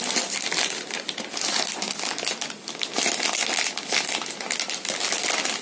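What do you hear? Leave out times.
Plastic courier mailer bag crinkling and rustling in irregular crackles as it is handled and torn open and its contents are pulled out.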